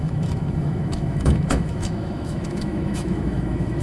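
Motorhome exterior basement compartment door being unlatched and swung open: two sharp latch clicks about one and a half seconds in, over a steady low hum.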